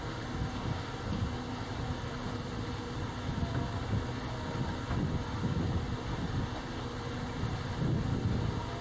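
Small solar-electric boat under way: a steady rush of wind and water with a faint, steady hum underneath from its electric drive.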